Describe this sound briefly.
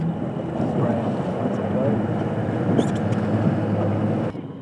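Motorboat engine running under the rush of wind and water as boats speed over choppy sea.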